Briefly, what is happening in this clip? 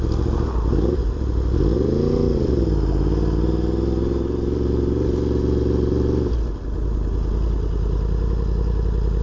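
Yamaha YZF-R1M's crossplane inline-four through an Akrapovic full exhaust system, heard from the rider's seat while riding in traffic. The revs rise and fall several times as the bike pulls away and slows.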